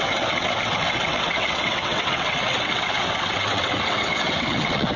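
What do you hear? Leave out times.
Massey Ferguson 240 tractor's three-cylinder diesel engine running steadily at a constant loud level while it powers a front-mounted wheat reaper.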